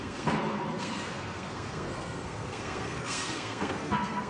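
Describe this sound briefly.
Forging press striking hot steel on the die.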